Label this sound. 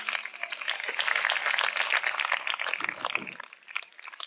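applause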